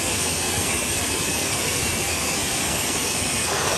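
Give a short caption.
Loud, steady rush of a mountain stream's running water, its tone shifting abruptly a few times.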